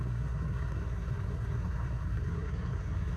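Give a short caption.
Mercedes-Benz SL550 (R231) twin-turbo V8 cold-starting with its aftermarket exhaust cutout valves closed, as the owner believes.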